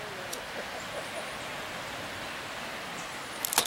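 Steady rushing of river rapids. A few sharp knocks and rattles near the end come from the camera being handled.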